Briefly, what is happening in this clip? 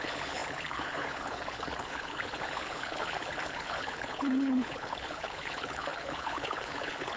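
Shallow stream running and trickling over rocks, steady throughout.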